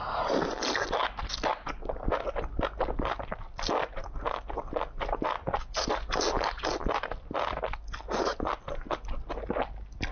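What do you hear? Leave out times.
Close-miked eating of enoki mushrooms in spicy chili-oil broth: steady crisp, crackling crunches and wet chewing, broken a few times by longer, louder slurps of the mushroom strands.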